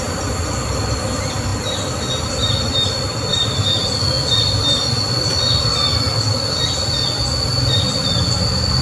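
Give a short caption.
A steady, high-pitched insect trill.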